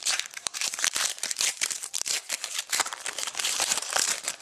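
Thin plastic wrapping crinkling and tearing as fingers peel it off a trading card, a dense run of crackles that stops near the end.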